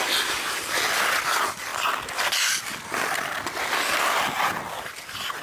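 Ice skate blades scraping and gliding over natural pond ice in repeated strides, with short sharp scrapes and clicks. The scraping eases near the end.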